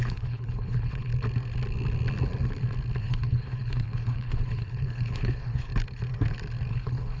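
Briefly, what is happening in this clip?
Off-road vehicle driving over a rough dirt track: a steady low engine drone with frequent knocks and rattles as it jolts over the ground.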